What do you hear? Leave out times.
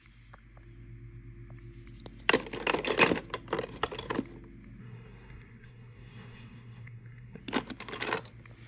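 Plastic toy pieces clicking and scraping as they are handled against a plush toy dog, in three short bursts with a few single clicks between, over a steady low hum.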